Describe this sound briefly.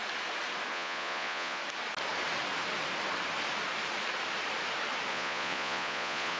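Row of small fountain jets splashing in a shallow pool.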